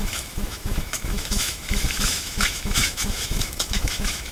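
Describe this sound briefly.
Giant anteater clawing at the trunk of a pequi tree as it tries to climb.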